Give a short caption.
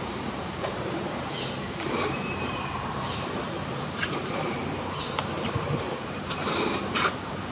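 Rainforest insect chorus: one continuous high-pitched buzzing tone held steady, with faint scattered chirps and a few soft ticks over it.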